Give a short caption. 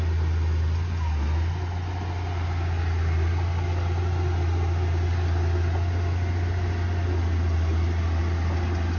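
Heavy diesel engine of earthmoving machinery running steadily with a deep hum.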